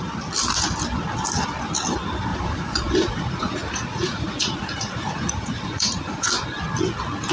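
Close-miked chewing of crunchy fried food: irregular crisp crunches and small mouth clicks, the sharpest about five and a half seconds in.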